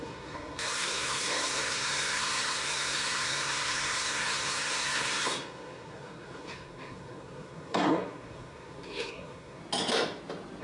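Kitchen tap running steadily into a glass teapot for about five seconds, then shut off. Then a sharp knock, and near the end a few clinks of the glass teapot and its lid.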